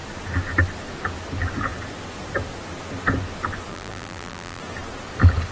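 Light, irregular knocks and ticks from hands handling fishing gear on a kayak, with the loudest knock about five seconds in.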